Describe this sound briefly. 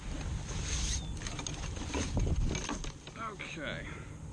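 Wind on the microphone and water lapping at a kayak hull, a steady low rumble.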